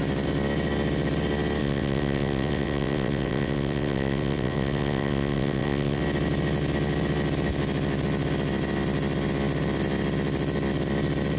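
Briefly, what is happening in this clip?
Sumo brush cutter's small two-stroke engine running steadily with the choke on, warming up.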